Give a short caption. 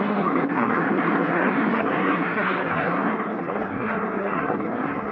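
An F-4 Phantom jet roars low overhead.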